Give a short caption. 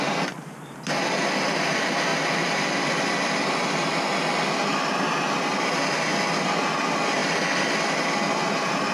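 Gas torch flame hissing steadily as it heats a seized trailer hub so the metal expands and the spindle comes free.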